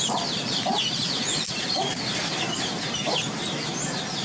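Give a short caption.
Chickens clucking.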